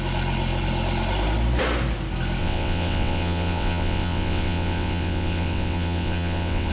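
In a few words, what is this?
car engine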